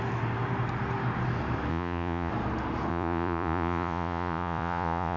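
Steady road traffic noise, a continuous hum of vehicles running on a nearby road.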